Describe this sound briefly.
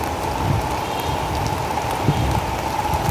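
Heavy rain falling steadily on a flooded concrete rooftop, with drops close by knocking on the hardboard held over the phone.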